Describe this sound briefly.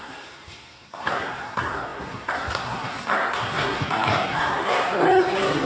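Table tennis ball clicking sharply off bats and the table in rallies, with people's voices in the hall.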